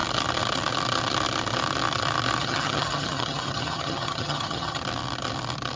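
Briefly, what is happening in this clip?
Hand-spun caster wheel used as a team-draw wheel, whirring on its axle. It starts suddenly and slowly fades as it spins down.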